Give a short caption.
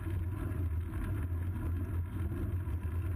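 Loud, steady low rumble of wind and road vibration picked up by a GoPro Hero 2 mounted on the seat post of a bicycle riding along a paved road.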